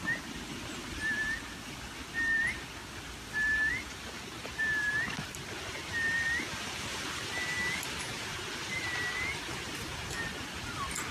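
A faint series of short whistled notes, about one a second, each held at one pitch and flicking upward at the end, with a few lower, falling notes near the end. Faint clicks now and then.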